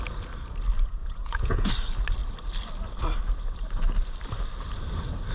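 Sea water slapping and splashing against a paddleboard right at the camera, with wind buffeting the microphone as a steady low rumble and scattered sharp splash knocks. A faint distant voice calls out a couple of times.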